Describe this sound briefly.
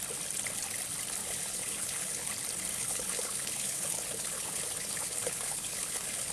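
Water trickling steadily.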